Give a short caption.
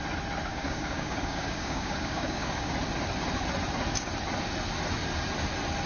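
KAI CC 203 diesel-electric locomotive running steadily at low speed, its engine sound growing louder as it draws close.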